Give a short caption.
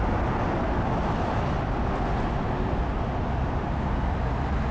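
Busy city street traffic: a steady low rumble of engines and tyres, with vehicles passing close by and swelling louder now and then.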